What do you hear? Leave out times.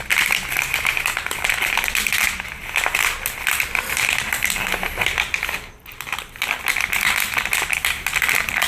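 Plastic candy wrappers crinkled and squeezed in the hands, among them a Lotte Jellies lollipop wrapper and a mini Oreo bag, in long runs of crackling with short pauses between.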